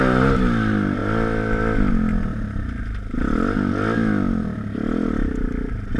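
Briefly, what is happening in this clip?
A pit bike's 160cc YX single-cylinder engine revving up and down over and over as it is ridden, heard up close, its pitch rising and falling with each burst of throttle.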